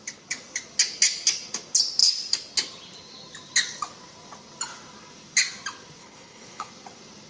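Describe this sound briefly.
Young macaque giving short, high-pitched squeaks in irregular bursts as it is rubbed.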